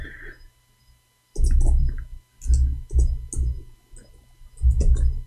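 Typing on a computer keyboard, fairly faint: several short runs of key clicks with dull knocks beneath them.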